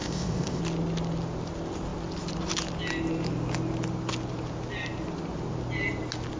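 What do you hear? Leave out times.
Eastern gray squirrel chewing birdseed and nuts.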